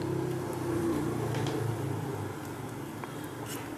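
Low engine hum of a motor vehicle with a steady pitch. It swells about a second in and then eases off, with a few faint clicks over it.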